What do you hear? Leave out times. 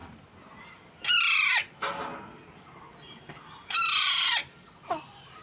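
Rose-ringed parakeets calling.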